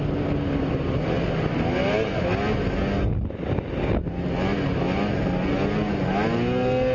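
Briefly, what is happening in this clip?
Arctic Cat snowmobile engine running under way, its pitch rising and falling as the throttle is worked.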